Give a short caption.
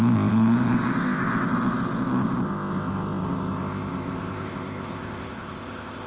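A car passing by on the road.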